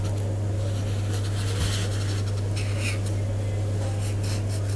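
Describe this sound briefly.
A pen scratching and rubbing across paper in stretches of quick back-and-forth strokes with short pauses, colouring in a shaded area of a drawing. A steady low electrical hum runs underneath.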